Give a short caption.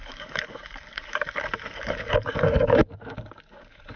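Water sloshing and gurgling around an underwater camera, with scattered clicks and knocks.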